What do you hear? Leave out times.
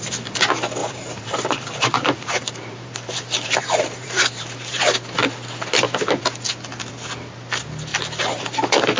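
2-inch blue painter's tape being pulled off the roll and pressed around a stack of boards: repeated short crackly rips in irregular bursts with brief pauses between them.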